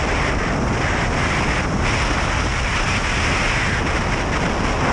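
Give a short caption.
Wind buffeting the microphone of a camera carried on a moving kite landboarder: a loud, steady rush with no letting up.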